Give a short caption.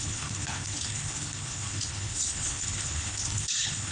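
Noodle pakoras, gram-flour batter with Maggi noodles, sizzling as they deep-fry in a pan of hot oil, a steady crackling hiss.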